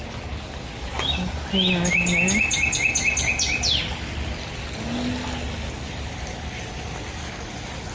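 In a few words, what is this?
bird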